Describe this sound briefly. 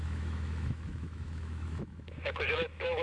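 Airband radio chatter in Portuguese heard through a scanner.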